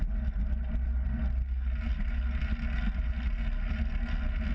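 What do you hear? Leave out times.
Wind rushing and buffeting over a bike-mounted GoPro Hero3's microphone as a track bike rolls around a concrete velodrome, with tyre noise from the concrete under the rumble.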